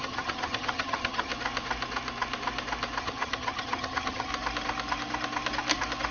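Vintage Janome Combi DX 502 running on its serger/overlock side, stitching a rolled edge through two layers of heavy, felt-like fabric with a fast, even clatter that softens slightly near the end. The machine is straining at the thickness: two layers are more than it likes.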